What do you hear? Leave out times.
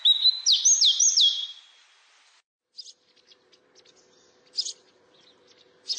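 Birds singing.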